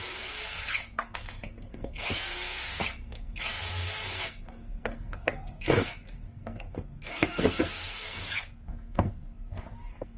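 Toyoko 16.8 V cordless drill driving screws into a wooden block in four short bursts, the motor spinning up quickly at the start of each. There are a few sharp knocks between the bursts. The drive is very fast.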